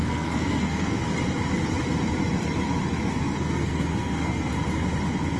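Kubota rice combine harvester running steadily, a constant mechanical drone of its engine and threshing machinery as it works into standing rice.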